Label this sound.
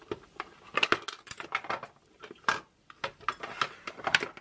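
frying food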